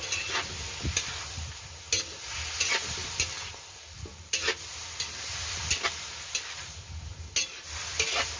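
Metal spatula stirring chicken feet in a steaming wok, scraping and knocking against the pan at irregular intervals over the sizzle of frying in soy sauce. A rooster crows near the end.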